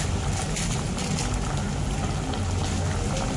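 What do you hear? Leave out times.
Pot of water with chicken skins boiling steadily, a continuous bubbling with faint scattered pops.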